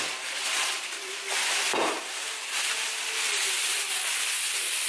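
Plastic shopping bags rustling and crinkling as they are handled and items are pulled out, with two knocks, one just after the start and one about two seconds in.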